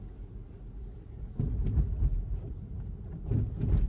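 Low road and tyre rumble inside a Tesla electric car driving on a wet street, with two louder rumbling swells, about one and a half seconds in and again near the end.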